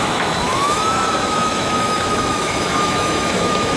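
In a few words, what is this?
siren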